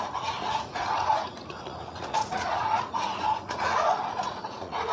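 Metal spoon stirring dry macaroni through a pot of water and oil: irregular sloshing and swishing strokes, with a few light ticks of the spoon against the pot.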